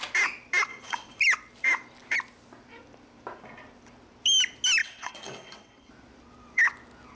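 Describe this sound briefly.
Puppy yipping and whining in short, high-pitched calls that come in quick runs of several, with short pauses between the runs.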